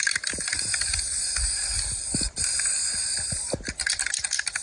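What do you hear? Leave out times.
Aerosol spray paint can hissing in long sprays, broken several times by short bursts of rattling from the mixing ball as the can is shaken.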